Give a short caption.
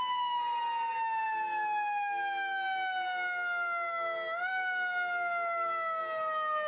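FDNY ladder truck's mechanical siren winding slowly down in pitch.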